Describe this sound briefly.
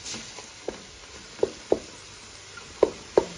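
Minced chicken and onion sizzling in a stainless steel pot while a wooden spoon stirs them, knocking against the pot in quick runs of sharp taps.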